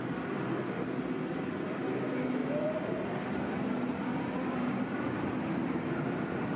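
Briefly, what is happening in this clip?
Yellow Berlin U-Bahn train pulling out of an underground station: a steady running noise of motors and wheels.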